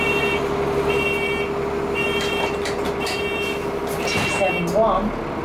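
Alexander Dennis Enviro400 bus door warning buzzer beeping five times, about once a second, over the bus's idling engine and a steady hum that stops near the end. The beeps warn that the doors are moving, as the bus gets ready to leave the stop.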